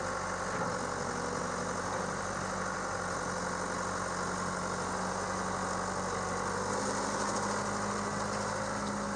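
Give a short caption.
John Deere 6310 tractor's 4.5-litre four-cylinder diesel engine idling steadily.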